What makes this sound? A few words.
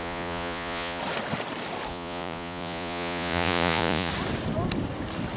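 ocean surf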